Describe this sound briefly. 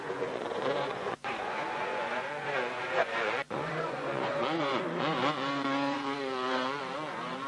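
Several 250cc two-stroke motocross bikes revving hard and unevenly, their pitch rising and falling again and again. The engines are working under heavy load on a slippery hill where the bikes are bogged in the mud.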